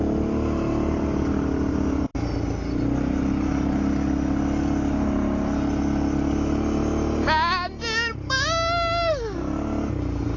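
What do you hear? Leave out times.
ATV engine running under throttle while riding a dirt trail, its pitch rising and falling as the throttle is worked.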